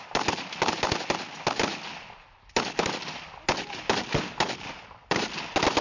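Rifle gunfire from several shooters in ragged bursts: quick runs of sharp shots, several to a second, with short lulls between groups, each shot ringing out briefly.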